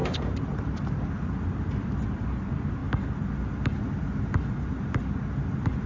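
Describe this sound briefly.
Basketball dribbled on a hard outdoor court.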